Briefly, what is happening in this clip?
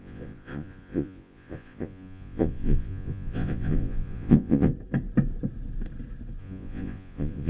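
Velomobile starting off and rolling along a street, heard from inside its shell.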